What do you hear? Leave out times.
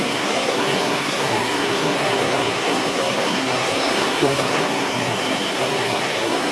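Miele S7510 bagged upright vacuum cleaner running steadily as it is pushed back and forth over carpet, its pitch wavering slightly.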